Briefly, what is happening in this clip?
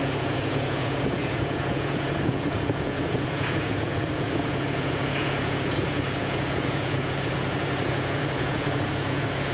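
Steady low drone of a river passenger launch's engine while underway, under a constant wash of wind and water noise.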